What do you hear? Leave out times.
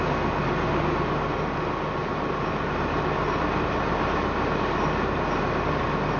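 KiHa 200 series diesel railcar idling while standing at a platform, heard from inside the car: a steady low engine hum with a steady higher tone over it.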